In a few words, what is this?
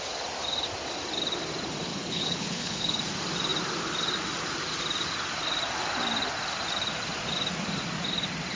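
insect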